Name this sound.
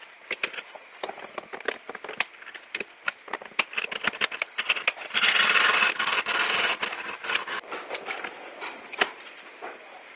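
metal lathe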